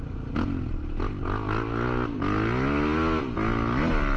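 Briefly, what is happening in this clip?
Off-road trail motorcycle engine revving hard, its pitch climbing and dropping again and again as the throttle is worked, with scattered clattering knocks from the bike over rough ground.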